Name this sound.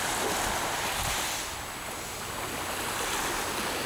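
sea waves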